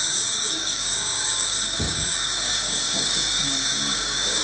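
Dental equipment hissing steadily in the patient's mouth as the teeth are cleaned.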